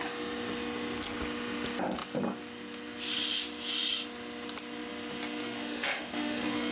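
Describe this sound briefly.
Roasted coffee beans rasping and rustling in dry, scraping surges over a steady motor hum.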